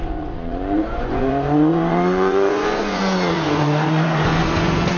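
2018 Jeep Compass Trailhawk's 2.4-liter Tigershark MultiAir four-cylinder accelerating hard from a launch. The engine note climbs for about two and a half seconds, drops about three seconds in as the transmission shifts up, then holds steady.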